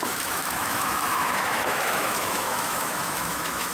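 Plant-based burger patties and meatless chicken patties sizzling steadily on a hot flat-top griddle, with a couple of faint clicks.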